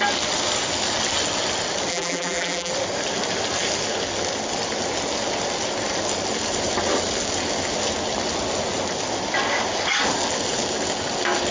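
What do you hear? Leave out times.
Beaten eggs and bacon sizzling on the hot steel top of a Blackstone griddle, a steady hiss. Over it come scattered sharp clicks and scrapes of a metal spatula on the griddle as the eggs are scrambled.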